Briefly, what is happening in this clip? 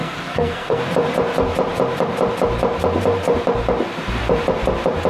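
Cleaver chopping shallots on a chopping board.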